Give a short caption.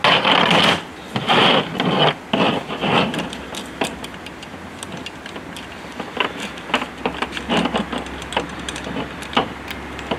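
Steel saw chain clinking and rattling against the guide bar of an Echo Timber Wolf chainsaw as a new chain is worked on by hand.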